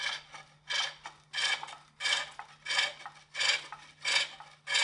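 Hook tool cutting the inside of a wooden bowl on a foot-powered pole lathe: a rasping scrape on each downstroke of the treadle, about three every two seconds, with quieter gaps as the work turns back between cuts.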